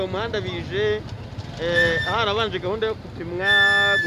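A person talking, over a steady low rumble of street and traffic noise.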